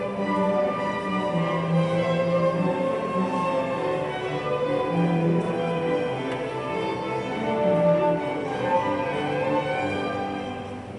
Iglesia de Santa Bárbara, Mompós, Bolívar, Colombia - Concierto en la iglesia De Santa Bárbara
Concierto de Semana Santa en la iglesia de Santa Barbara. El repertorio estuvo a cargo de la Camerata Heróica, un ensamble de jóvenes de Cartagena, Colombia.
April 2022